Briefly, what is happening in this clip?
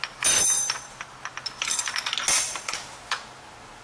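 Metal drive pins and a drilled metal disc clinking and tapping as they are handled and re-seated.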